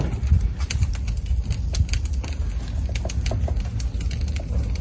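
Light scattered ticks and patter of hands salting whole raw fish on an enamel plate, with a sharp knock about half a second in. A steady low rumble runs underneath.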